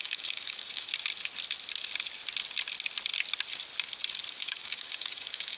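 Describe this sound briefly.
Underwater crackle of snapping shrimp.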